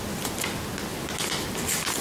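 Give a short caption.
A sheet of kami origami paper rustling and crinkling as it is folded and creased by hand, with many irregular sharp crackles.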